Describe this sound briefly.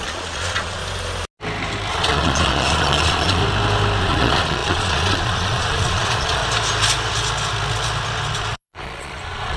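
New Holland 640 tractor's diesel engine running steadily under load while pulling an 18-disc harrow.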